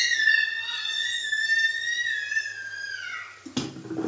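A high whistle rising in pitch as it starts, held steady for about three seconds, then falling away. A short knock sounds near the end.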